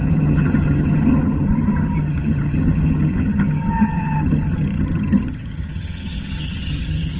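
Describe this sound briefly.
Small supermileage car driving, heard through a camera mounted on its side.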